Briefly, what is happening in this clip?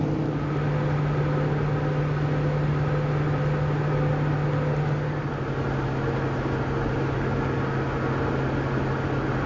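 Steady engine drone and road noise inside the cab of a large diesel vehicle at highway speed.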